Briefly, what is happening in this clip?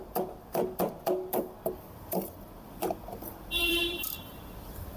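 A string of sharp metallic taps and clicks with brief ringing: a snap ring being fitted onto the transfer case input shaft to lock its bearing in place.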